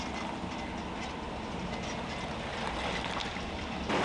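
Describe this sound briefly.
Pickup truck engine running slowly as it reverses a boat trailer down a concrete ramp, a steady low hum with faint ticks.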